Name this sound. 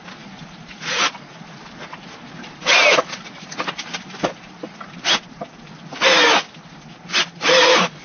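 power drill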